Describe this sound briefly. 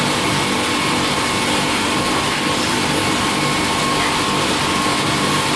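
Steady mechanical whirring hum with a hiss over it, even throughout.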